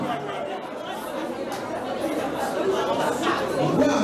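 Speech: a man preaching into a handheld microphone.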